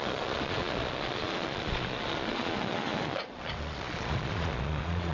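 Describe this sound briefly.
Wind buffeting the microphone over water rushing past a sailboat's hull.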